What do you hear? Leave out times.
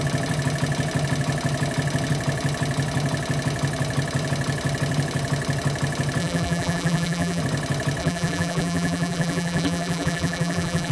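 1971 Honda CL70's single-cylinder four-stroke engine being kick-started: a couple of sharp kicks.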